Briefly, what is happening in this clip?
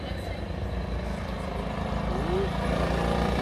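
Go-kart engines running on the circuit: a steady, loud drone, with faint rises and falls in pitch as the karts accelerate and pass.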